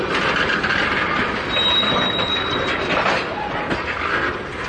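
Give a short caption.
Freight train cars rolling along the track, their wheels clacking steadily over rail joints.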